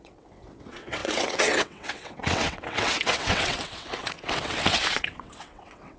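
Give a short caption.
Close-miked eating sounds: chewing.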